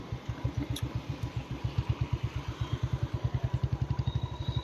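Motorcycle engine running at low revs with an even pulsing beat, about ten beats a second.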